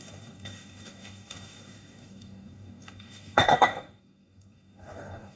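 Metal utensil scraping and clinking against a ceramic mixing bowl while stirring flour and liquid yeast into pizza dough, with one loud clatter about three and a half seconds in.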